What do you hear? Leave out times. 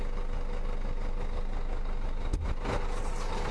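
Ford Ranger pickup driving on a dirt road, heard from inside the cab: a steady low rumble of engine and tyres.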